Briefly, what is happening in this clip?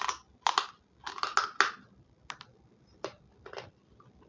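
A person biting and chewing hard, dry white sticks close to the microphone.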